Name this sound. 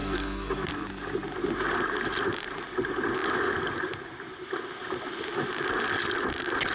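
river rapids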